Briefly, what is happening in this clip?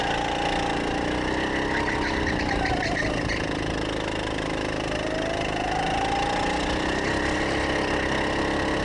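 Kart engine running at speed, heard from on board. Its pitch climbs and holds on the straights and drops and rises again through the corners.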